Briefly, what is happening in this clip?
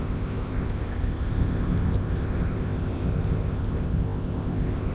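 Steady low engine rumble.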